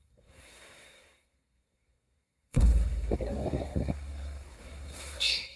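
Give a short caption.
Handling noise on the phone's microphone.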